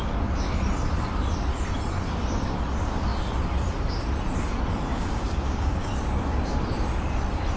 Moorlinse, Berlin-Buch, Deutschland - starlings (Sturnus vulgaris), remote traffic
many starlings (Sturnus vulgaris) chatting in the dense reed at Moorlinse pond, Berlin Buch. Intense drone from the nearby Autobahn ring
(Sony PCM D50, Primo EM272)
Berlin, Germany, 30 September 2021, ~19:00